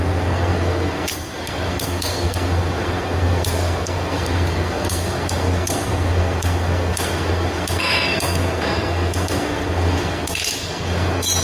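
Irregular sharp clicks and a few brief ringing clinks from hand tools and small plastic pipe fittings being handled, over a steady low hum.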